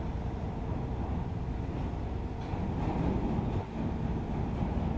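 Heavy diesel engine running steadily: a deep, even rumble with a faint steady whine over it that drops lower about three seconds in.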